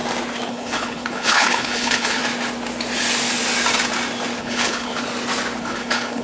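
Large stockpot of water boiling, with irregular bubbling and hissing spells, over a steady low hum. A sharp knock about one and a half seconds in is the loudest sound.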